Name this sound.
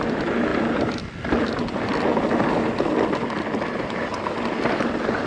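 bike tyres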